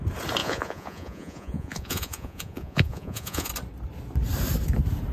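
Mainsail being hoisted: clicking and rattling of the rigging hardware, with a quick run of clicks a little past one and a half seconds in and a sharp click about three seconds in.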